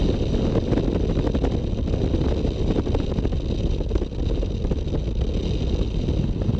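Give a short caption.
Car driving at highway speed: a loud, steady rumble of wind buffeting the microphone mixed with road noise.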